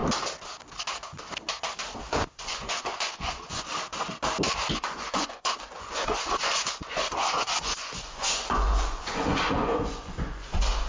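Notched trowel spreading wet flooring adhesive over a plywood underlay: scraping strokes, one after another in quick succession.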